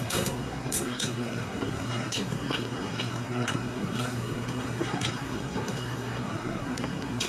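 A roasted whole chicken's wing being handled: faint, scattered wet crackles and small clicks over a steady low hum.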